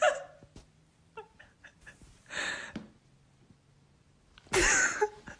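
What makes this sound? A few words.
laughter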